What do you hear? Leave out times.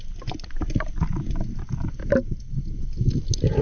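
Underwater recording: a dense crackle with four sharp knocks and metal clinks, the sounds of a diver handling a speargun with its stainless snap clip and float line.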